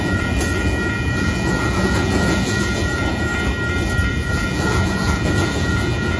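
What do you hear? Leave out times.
Union Pacific mixed freight train's cars rolling steadily past, a continuous rumble of wheels on rail with clickety-clack. Over it, the grade-crossing signal's bell rings steadily, as it does while the gates are down.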